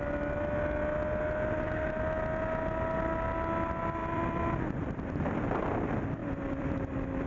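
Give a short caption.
Honda CB600F Hornet's inline-four engine running at highway speed, heard from on the bike over wind and road noise.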